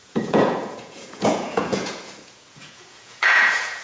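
Wooden template blocks being knocked loose and pulled out from inside a bark canoe hull: a series of separate wooden knocks and clatters, the loudest about half a second in and about three and a half seconds in.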